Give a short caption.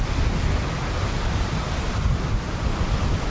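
Sea waves breaking and washing up a beach, the surf hiss swelling and falling back with each wave. Wind buffets the microphone throughout with a heavy low rumble.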